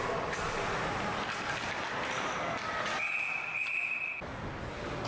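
A referee's whistle blown once, midway through, as a single steady high tone lasting about a second, over the constant background noise of an ice rink.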